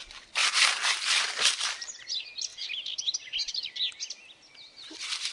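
Dry leaf litter rustling, a longer burst about half a second in and a shorter one near the end, against small birds chirping.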